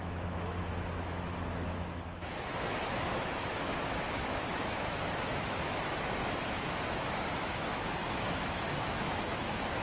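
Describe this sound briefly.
Steady rush of falling water from the Sirithan waterfall.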